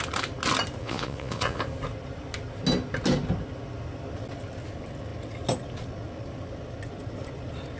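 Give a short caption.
Dishes and utensils clinking and knocking in irregular sharp clicks.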